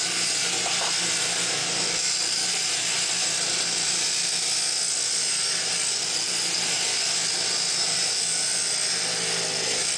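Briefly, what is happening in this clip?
Sheep-shearing handpiece, driven by an overhead shearing machine through a jointed down tube, running steadily as it cuts through a sheep's fleece.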